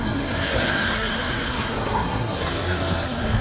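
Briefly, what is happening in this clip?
Steady low rumble of a car engine running, with a constant hum.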